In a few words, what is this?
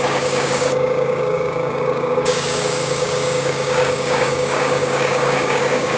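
airbrush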